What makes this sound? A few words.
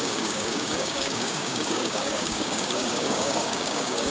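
rain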